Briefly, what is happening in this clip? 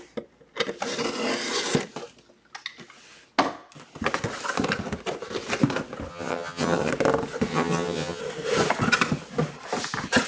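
Cardboard shipping box being opened and unpacked by hand.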